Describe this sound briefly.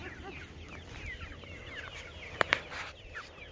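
A flock of chickens foraging in grass, peeping and chirping steadily in many short overlapping falling calls.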